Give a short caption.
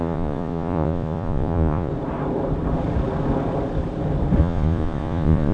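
Airplane flying overhead, heard as a steady drone.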